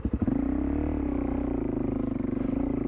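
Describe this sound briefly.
Off-road motorcycle engine revving as the rider tries to pull away on a steep, rutted climb.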